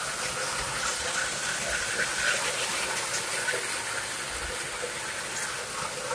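Three-rail O gauge model trains running around the layout: a steady whir of motors and wheels on the metal track, with faint scattered ticks.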